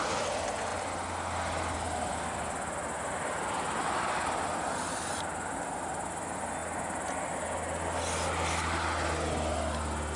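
Road traffic passing on a highway: a steady low hum with broad road noise that swells as a vehicle goes by at the start, eases off, and swells again with another about eight and a half seconds in.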